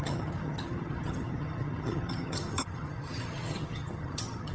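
Scattered light clicks and clinks of chopsticks, forks and spoons against ceramic bowls during a meal, the sharpest a little under three seconds in, over a low steady hum.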